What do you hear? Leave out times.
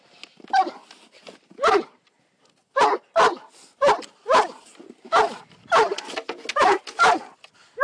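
A dog barking repeatedly.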